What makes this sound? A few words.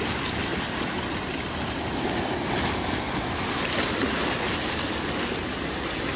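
ocean waves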